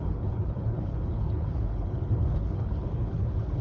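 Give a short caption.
Steady low road rumble heard inside a car driving at motorway speed on a rain-soaked road, tyres running on wet tarmac.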